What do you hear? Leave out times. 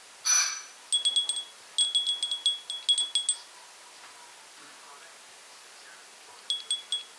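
A small high-pitched chime tinkling in quick strikes, each ringing at the same pitch.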